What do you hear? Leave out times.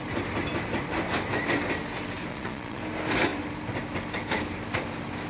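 Heavy excavator running, its demolition jaw crunching into a concrete bridge pier.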